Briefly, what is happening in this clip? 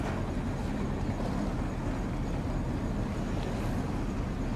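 A ship's diesel engines droning steadily over a constant hiss of wind and water.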